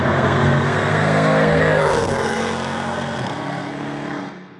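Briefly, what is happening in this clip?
Dodge 392 HEMI V8 at wide-open throttle, passing close by with a loud exhaust note.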